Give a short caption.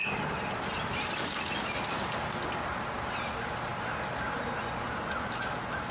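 Short, sharp bird chirps a handful of times, over a steady low background hum, with light rustling and ticking of dry leaf litter as a robin roots through it.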